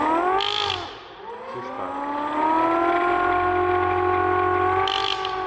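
Small 3D-printed mechanical siren, spun by an electric motor through a speed controller, wailing: its pitch rises and falls once, then climbs again about one and a half seconds in and holds a steady note. Two short sharp clicks come about half a second in and near the end.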